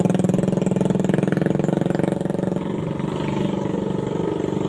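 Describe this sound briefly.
Suzuki Satria FU 150cc single-cylinder motorcycle engine driving a homemade mini pickup, its revs rising and falling as it drives.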